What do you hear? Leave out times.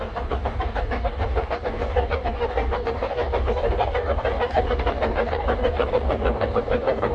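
Ffestiniog double Fairlie Merddin Emrys and George England loco Welsh Pony hauling a train. Their exhaust beats come rapidly and grow steadily louder as the locomotives approach.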